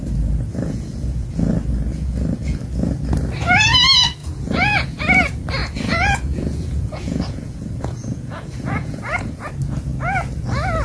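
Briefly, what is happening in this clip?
Newborn kittens mewing while they jostle for a teat.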